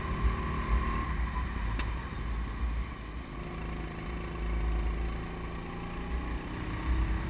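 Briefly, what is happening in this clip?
Racing kart engine heard from on board at speed.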